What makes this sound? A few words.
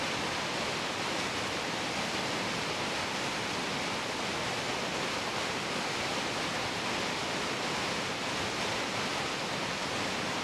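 river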